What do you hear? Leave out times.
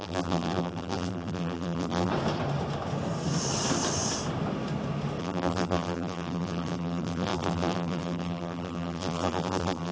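GWR steam railmotor sounds.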